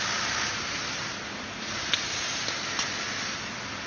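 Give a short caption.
Robotic carpet-tufting machine running, its tufting head punching yarn into the backing cloth: a steady mechanical buzz with brief dips and occasional sharp clicks.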